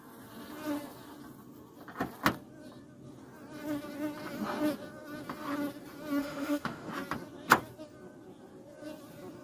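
Honeybees buzzing faintly as they cluster on a dead European hornet, the buzz swelling and fading. Three sharp clicks cut through it, two close together a little over one and a half seconds in and a louder one near the end.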